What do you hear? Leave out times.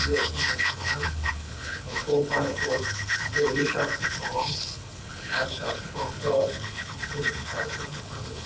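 Graphite pencil sketching on lined notebook paper.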